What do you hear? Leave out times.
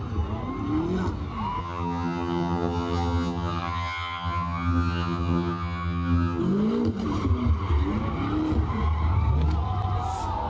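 A car spinning its wheels in a smoky burnout.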